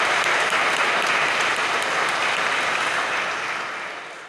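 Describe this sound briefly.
Applause from a church congregation: many hands clapping in a dense patter, with a few sharper claps standing out.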